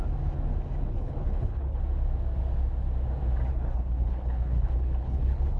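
Vehicle engine and road rumble heard from inside the vehicle as it drives slowly through shallow floodwater on a street, a steady low drone with a wash of tyre and water noise over it.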